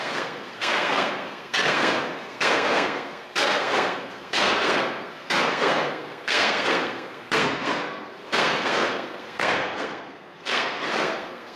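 About a dozen sharp impacts, roughly one a second, each fading over most of a second: a heavy clay-filled plastic trash bag being slammed repeatedly against the concrete floor.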